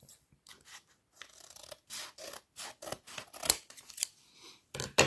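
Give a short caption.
Scissors cutting open a paper envelope.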